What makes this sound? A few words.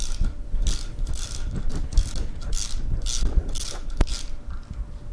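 ratchet driver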